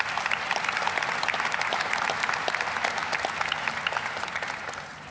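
Audience applauding: many hands clapping, starting at once and dying away over the last second or so.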